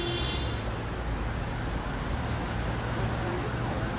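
Steady city traffic noise: a low rumbling drone under an even hiss.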